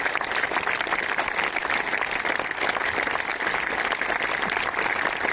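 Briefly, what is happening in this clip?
Large seated audience applauding: a dense, steady clatter of many hands clapping.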